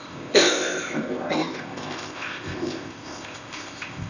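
A sudden loud vocal sound from a person about half a second in, easing off over the following second, with fainter scattered sounds after.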